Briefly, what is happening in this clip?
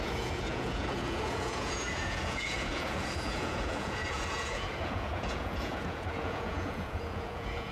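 Tobu Railway electric commuter train running by, steady rumble with irregular clacks of its wheels over rail joints.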